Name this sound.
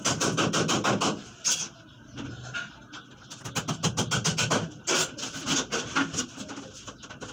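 hammer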